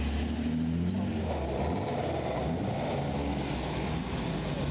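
Classic Alfa Romeo car engines running as the cars drive slowly past one after another. About half a second in, one engine revs up in a short rising note, then a second car's engine takes over with a steady, fuller sound.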